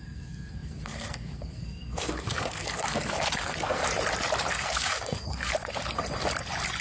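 Water sloshing and splashing in a basin as a hand scrubs a muddy toy car under the water. It is quieter at first, then splashes steadily from about one and a half seconds in.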